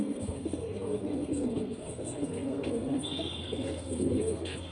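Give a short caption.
A flock of domestic pigeons cooing, many low coos overlapping one another, with a few short knocks among them.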